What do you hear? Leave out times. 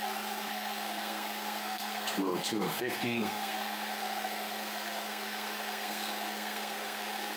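Steady fan whir with a constant low hum from a Snapmaker 2.0 3D printer idling while its nozzle and heated bed warm up before printing.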